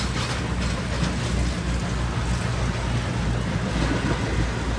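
Passenger cars of a train rolling past at close range: a steady low rumble of steel wheels on rail, with a few faint clacks in the first second.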